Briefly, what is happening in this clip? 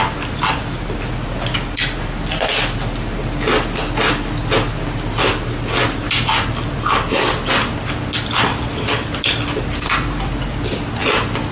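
Close-miked eating sounds: chewing with many short wet mouth clicks and smacks coming at an uneven pace, a few louder than the rest.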